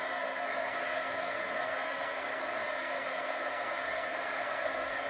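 Electric heat gun running steadily, a constant rush of hot air, used to warm a metal wax-working stylus.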